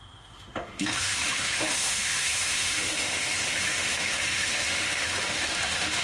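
Noodle cooking water poured from a pot into a stainless steel sink, splashing onto a plate. A knock about half a second in, then a steady pour.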